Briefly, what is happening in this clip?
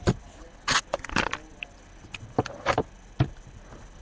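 Plastic card-sleeve pages of a trading-card binder being handled and turned: a run of crackling clicks and short rustles.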